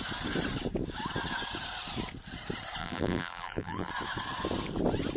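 1/16 scale 4WD rock crawler RC car driving over loose sand and dirt: the small electric drive motor running with uneven crunching from the tyres.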